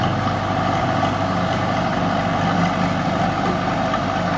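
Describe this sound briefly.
Caterpillar D4 crawler tractor's four-cylinder diesel engine running steadily while the machine tows a scraper along a dirt path.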